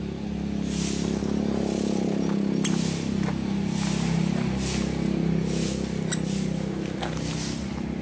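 A toddler's small, uneven footsteps crunching on loose gravel, a few scattered steps. Under them, a steady low engine hum runs throughout.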